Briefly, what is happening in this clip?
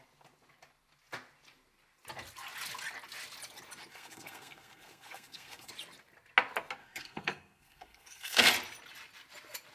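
Dishes being washed by hand at a kitchen sink: the tap runs into the sink while glasses and ceramic bowls clink and clatter against each other.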